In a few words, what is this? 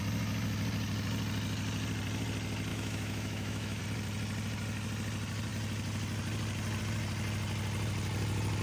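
motorcycle engine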